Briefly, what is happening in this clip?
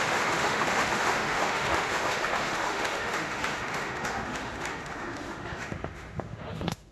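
Audience applauding.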